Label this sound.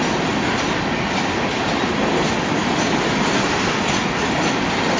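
freight train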